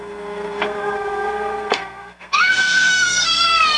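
A young child's long, high-pitched squeal, about two seconds, starting just past halfway and the loudest sound. Before it, a steady humming tone and a few sharp knocks of plastic toy blocks.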